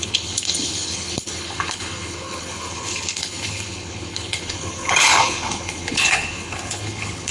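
Fenugreek seeds frying in hot mustard oil: a steady light sizzle with scattered pops and crackles, and one brief louder burst of noise about four and a half seconds in.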